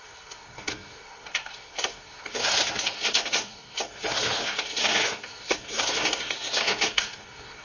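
The 1999 Briggs & Stratton 3.5 hp Classic engine on an old Mountfield Laser lawnmower being pull-started: a few light clicks, then three pulls of the recoil starter cord, each about a second long, cranking the engine over.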